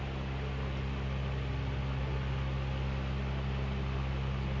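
Steady low electrical hum with a hiss over it, from a running electric motor.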